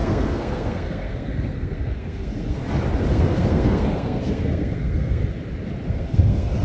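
Sea waves washing in and drawing back, a fresh wave surging in about two and a half seconds in, with wind rumbling on the microphone.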